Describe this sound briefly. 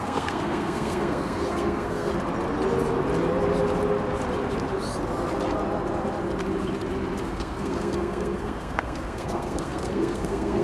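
A crowd singing a slow chant together, the voices holding long notes, with people talking nearby.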